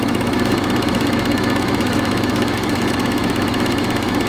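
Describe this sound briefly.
Steady mechanical running noise with a constant hum, unchanging across the picture's cuts: an 8mm film projector running during the film's transfer.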